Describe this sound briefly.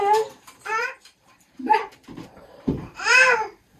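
Infant babbling.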